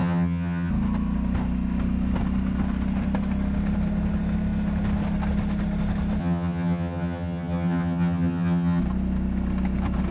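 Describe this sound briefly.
Polaris Sportsman 850 ATV's parallel-twin engine running steadily as the quad drives through snow.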